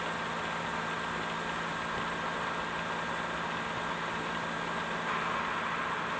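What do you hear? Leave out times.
GM 3800 Series II V6 engine idling steadily, heard from beneath the car beside the Getrag 282 transaxle and exhaust.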